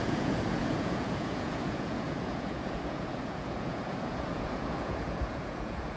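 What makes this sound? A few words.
ocean waves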